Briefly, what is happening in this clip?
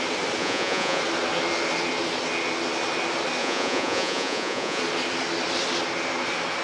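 Airbus A400M's four TP400 turboprop engines running on the ground. The eight-bladed propellers give a loud, steady drone with a thin high whine on top.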